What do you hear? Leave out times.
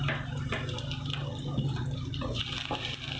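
Sliced onion and garlic sizzling in hot oil in a frying pan, stirred with a wooden spatula.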